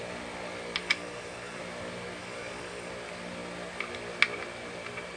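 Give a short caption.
A few sharp clicks from handling a cordless drill.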